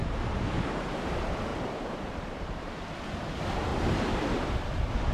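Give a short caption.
Small sea waves breaking and washing up a sand-and-pebble shore.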